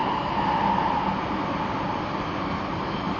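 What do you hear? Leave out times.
Nagoya Subway Sakura-dōri Line 6050 series electric train running through its tunnel.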